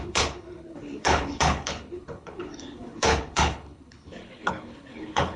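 A wood chisel being struck to chop out a mortise in a timber table leg, squaring up a hole first bored on the drill press. About nine sharp knocks, mostly in quick pairs or threes, each ringing briefly.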